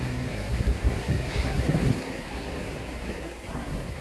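Low, steady rumble of sea surf, a little louder about one to two seconds in.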